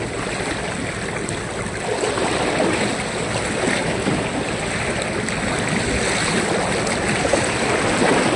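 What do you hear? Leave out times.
Black Sea waves washing on the shore, rising and falling in slow swells.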